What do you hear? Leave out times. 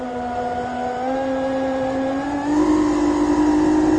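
FPV quadcopter's motors and propellers running with a steady pitched whine that shifts pitch in small steps.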